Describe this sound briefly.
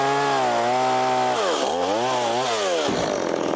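Stihl chainsaw running at high revs, cutting through tree limbs.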